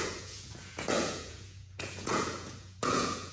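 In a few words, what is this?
pickleball paddle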